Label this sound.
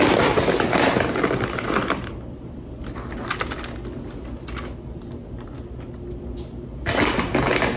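crinkling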